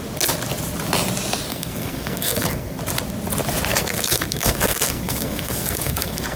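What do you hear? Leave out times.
The wrapping of an Apple Pencil box being torn off and crinkled by hand. A few sharp clicks and short rustles come first.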